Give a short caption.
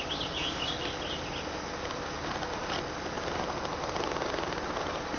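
Utility knife with a fresh blade slicing through an above-ground pool's vinyl liner wall, a faint cutting sound over steady background noise.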